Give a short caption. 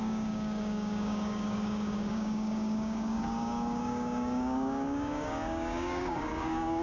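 Sport motorcycle engine heard from on board, running hard at track speed.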